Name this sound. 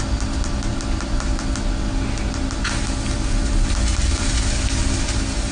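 tapping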